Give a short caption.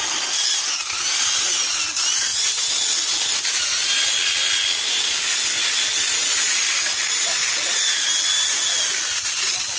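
Handheld electric drill fitted with a flap-wheel sander, running at high speed against carved wood as it smooths a relief carving.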